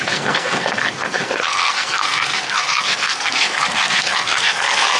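A Boston terrier making excited whimpering sounds while it runs alongside a bicycle, over a rapid, irregular patter of short clicks. A low rumble underneath drops away about one and a half seconds in.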